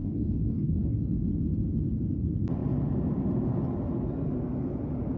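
Steady jet airliner cabin noise inside a Southwest Boeing 737 in flight: a loud, deep rumble of engines and rushing air. About two and a half seconds in it changes abruptly to a slightly hissier version of the same noise.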